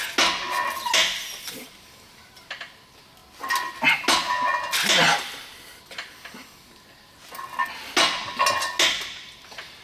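Metal gym weights clanking in three bursts of knocks about four seconds apart, in time with the repetitions of a lateral-raise set.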